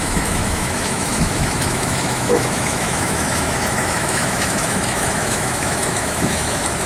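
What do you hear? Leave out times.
Steady rain falling, with a few louder drips ticking now and then.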